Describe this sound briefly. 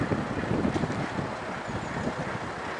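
Wind buffeting the microphone in several gusts over a steady outdoor background noise.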